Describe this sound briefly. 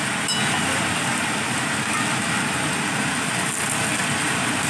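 A steel spoon spreading sweet filling on a cast-iron tawa.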